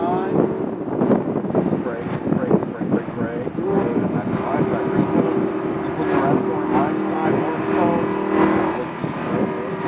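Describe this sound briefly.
Supercar engine heard from inside the cabin, running under steady load through the corners.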